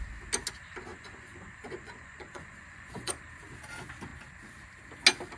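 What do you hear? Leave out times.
Scattered sharp metal clicks and ticks at uneven intervals from a wrench and a 6 mm Allen key working the 17 mm nut off a sway bar link whose stud spins. The Allen key holds the stud while the wrench turns the nut.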